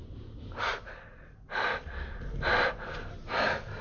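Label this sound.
breathing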